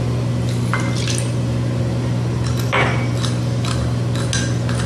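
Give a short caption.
Steel spoon clinking and scraping against a small bowl while stirring citric acid into water, in scattered light clinks.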